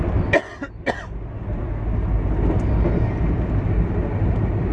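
Steady rumble of a passenger train running at speed on the rails, heard from inside the coach. A few short sharp sounds come about half a second to a second in.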